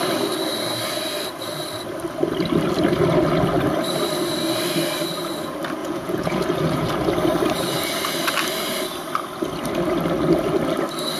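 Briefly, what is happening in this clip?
Scuba diver breathing through a regulator underwater.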